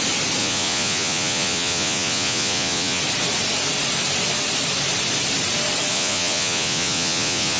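7 MW steam turbine and its reduction gearbox running: a loud steady hiss with a faint hum underneath, the noise of a set running with abnormally high vibration. It cuts out briefly near the end and comes back with a clearer hum.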